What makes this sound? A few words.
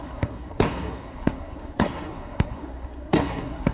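fireworks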